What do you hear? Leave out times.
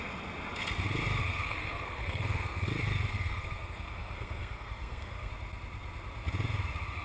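Honda Africa Twin XRV750 V-twin motorcycle engines idling, heard muffled through a helmet camera's case.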